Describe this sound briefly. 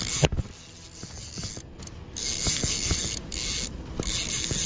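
Fishing reel ratcheting and buzzing in spurts with short pauses, while a hooked fish is fought.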